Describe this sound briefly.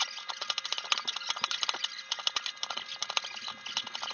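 Chef's knife chopping bell peppers and onion on a bamboo cutting board.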